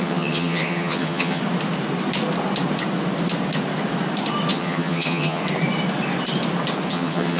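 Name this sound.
screwdriver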